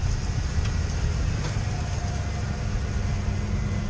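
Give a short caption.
Pickup truck engine running steadily under load as it tows a pontoon boat on a trailer, a low rumble with a faint steady hum.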